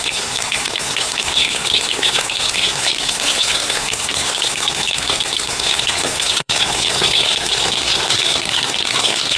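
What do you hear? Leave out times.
Battered pork ribs deep-frying in a wok of hot oil.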